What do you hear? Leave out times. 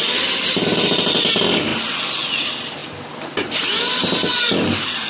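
Cordless drill-driver driving screws into a door lock's handle plate.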